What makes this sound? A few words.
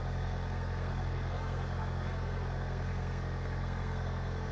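tractor engine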